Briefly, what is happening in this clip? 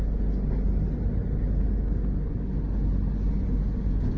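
Steady low rumble of a moving train heard from inside the coach: wheels rolling on the rails and the carriage running.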